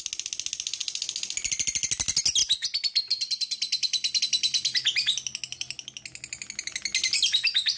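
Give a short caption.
Lovebird ngekek: a long, very rapid chattering trill of high notes, in three long bouts with short pauses between.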